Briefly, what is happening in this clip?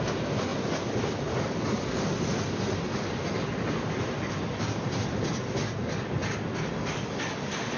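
Freight cars of a long mixed train rolling past at speed: a steady rumble of steel wheels on rail, with repeated clickety-clack of the wheels over rail joints.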